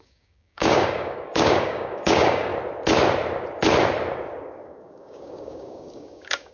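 Black Aces Tactical Pro Series semi-automatic 12-gauge bullpup shotgun firing five quick shots about three-quarters of a second apart, each ringing out briefly, emptying the magazine so the bolt locks open after the last. Two sharp clicks of the gun being handled near the end.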